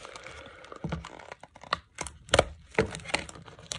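Clear plastic lure packaging crinkling and tearing in the hands: a run of sharp crackles, the loudest a little after two and a half seconds and again about three seconds in.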